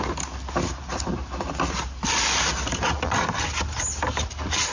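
Thin cereal-box cardboard being pressed, folded and rubbed by hand: faint irregular rubbing and scraping with a few small clicks.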